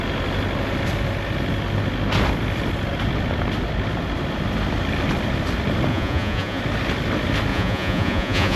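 A car driving along a rough road: steady engine and road noise, with a knock about two seconds in and a few more rattles near the end.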